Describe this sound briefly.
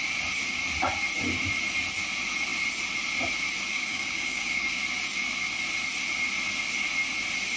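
Large vertical bandsaw mill cutting through a timber slab as it is pushed along the table: a steady, loud hiss with a strong high whine from the blade.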